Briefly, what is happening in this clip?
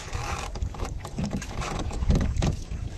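Wind buffeting the microphone over waves slapping and sloshing against a fishing boat on a choppy sea, a steady rumbling hiss that swells and eases.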